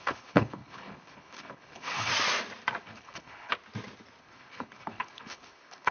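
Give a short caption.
Handling noises from vintage metal belt sanders and their power cords being moved about on a plywood table.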